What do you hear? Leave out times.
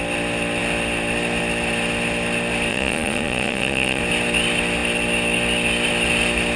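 Motorcycle engine running at a steady cruising speed.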